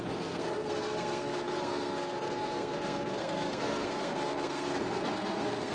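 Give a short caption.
Potato hopper's conveyor floor running with a load of potatoes, its drive machinery giving a steady mechanical drone over a rumbling noise.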